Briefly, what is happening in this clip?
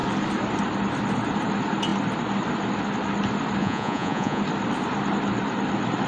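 Steady background hum and hiss, like a running fan or motor.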